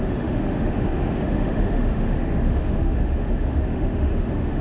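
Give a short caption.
Hurricane winds and rain beating on a stopped vehicle, a steady rushing noise.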